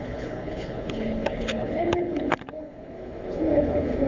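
Background chatter of other people over a steady hum, with a few sharp clicks about halfway through, typical of a handheld camera being moved.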